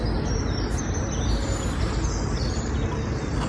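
Steady outdoor background noise with small birds chirping now and then.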